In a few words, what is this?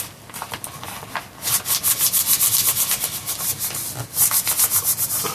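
paper rubbing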